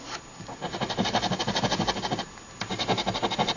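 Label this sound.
scratch ticket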